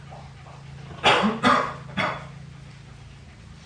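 A dog barking three short times, the first two close together about a second in and the third about half a second later.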